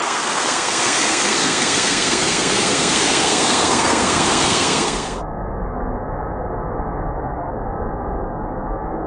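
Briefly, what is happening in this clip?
Ocean surf breaking and washing up a sandy beach, a steady rush of noise with a deep rumble.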